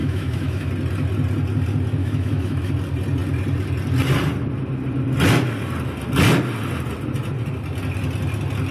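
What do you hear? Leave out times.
1974 Chevrolet C10 pickup's engine idling with a steady pulse through open exhaust headers, sounding nasty.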